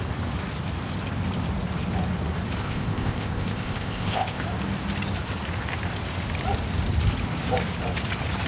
Morasko - corn field
leaves of corn gently brushing against each other. on one hand a very relaxing swoosh but unsettling and ghostly on the other.